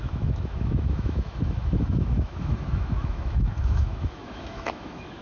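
Wind buffeting the microphone in irregular gusts, easing off about four seconds in.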